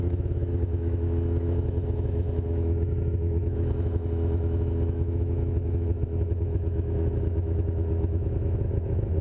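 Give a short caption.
Ski-Doo snowmobile engine running steadily.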